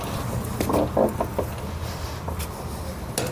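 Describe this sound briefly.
A two-jaw gear puller is tightened with wrenches on a seized lawnmower blade adapter, making scattered metallic clicks and clinks.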